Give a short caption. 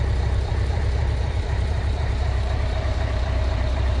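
Mercedes-Benz SK 3538 tipper truck's V8 diesel engine idling steadily, heard first from inside the cab.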